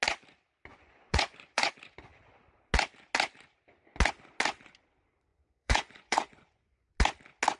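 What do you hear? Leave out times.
GSG-16 .22 LR semi-automatic rifle fired in quick pairs.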